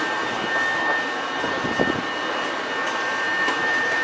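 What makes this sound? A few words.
electric train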